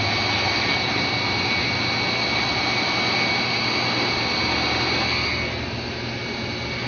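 Electric heat gun running, its fan blowing steadily with a thin high whine, as it shrinks heat-shrink tubing over a wire splice. The sound drops a little about five and a half seconds in, then comes back up.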